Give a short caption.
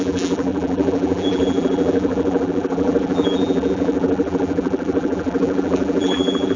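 LG Direct Drive front-loading washing machine running with a steady motor hum.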